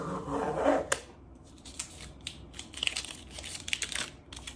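Fingernails scratching and picking at a stuck sticker on a clear plastic storage container, the label crinkling and tearing in small bits with scattered clicks against the plastic. The sticker is not coming off cleanly.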